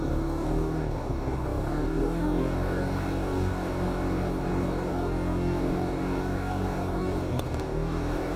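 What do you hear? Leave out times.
A 200cc quad bike (ATV) engine running as the quad is ridden, its pitch dropping and climbing again and again as the throttle is eased and opened.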